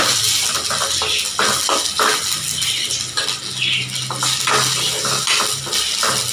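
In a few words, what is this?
frying food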